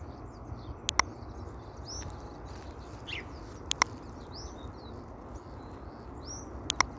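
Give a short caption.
Outdoor ambience with birds calling.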